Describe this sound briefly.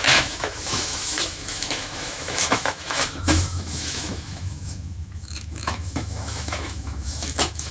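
A cardboard shipping box being opened by hand: packing tape torn and flaps pulled apart, giving a few sharp rips with scratchy rustling in between.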